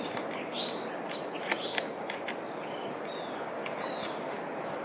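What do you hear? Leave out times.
Outdoor ambience: birds chirping now and then over a steady background hiss, with a few light clicks as a chainsaw's chain and bar are fitted by hand.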